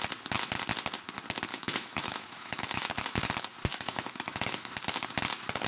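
Ground fountain firework crackling as it sprays sparks: a dense, irregular run of sharp pops and cracks, many a second.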